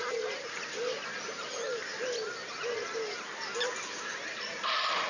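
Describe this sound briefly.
Geese honking.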